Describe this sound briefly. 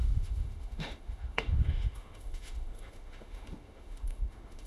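Two excited dogs jumping up at a person, whining and yipping.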